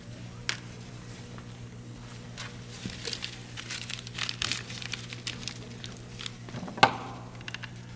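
Sheets of paper being shuffled and crumpled by hand: rapid crackling that is busiest in the middle, with a sharp knock about six and a half seconds in. A low steady hum runs underneath.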